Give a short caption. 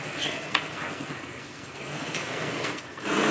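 Industrial sewing machine stitching nylon webbing onto a fabric bag in short runs of rapid stitching, stopping and starting.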